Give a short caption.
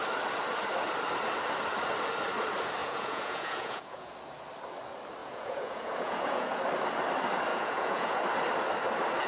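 Keikyu electric commuter trains running past close by on the line.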